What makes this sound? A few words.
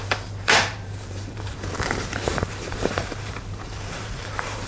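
stroller canopy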